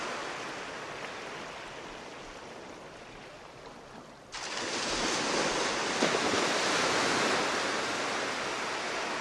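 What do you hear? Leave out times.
Ocean surf.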